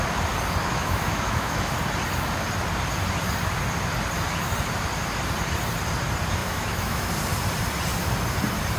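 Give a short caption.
Steady outdoor background: a low rumble with a faint, steady high insect drone above it, and no distinct events.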